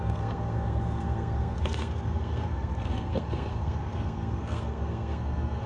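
Steady hum of construction machinery running, several low tones held without change, with a few faint clicks about two and four and a half seconds in.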